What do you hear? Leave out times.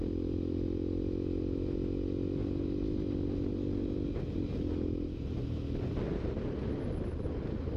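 Motorcycle engine running while riding along a dirt road, heard close up from the bike.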